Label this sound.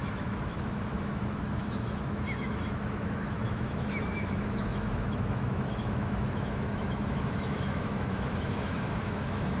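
traffic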